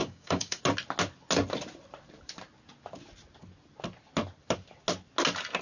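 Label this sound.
machete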